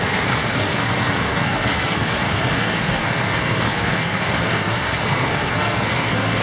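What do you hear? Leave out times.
Underground cave stream cascading over rocks.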